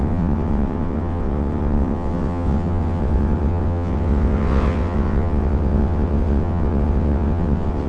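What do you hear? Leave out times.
Car engine and road noise heard from inside a moving car: a steady low drone whose pitch shifts a few times as the car changes speed, with two brief swishes along the way.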